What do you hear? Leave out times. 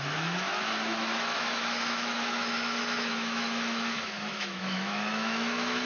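Off-road buggy's engine revved up hard and held at high revs as it tries to push through thick clay with almost no grip.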